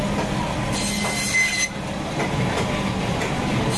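Electric band saw (bone saw) running with a steady hum, its blade cutting through pangas fish with a high-pitched whine that comes in twice, about half a second in and again near the end.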